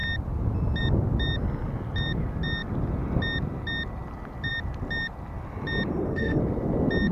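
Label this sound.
RC transmitter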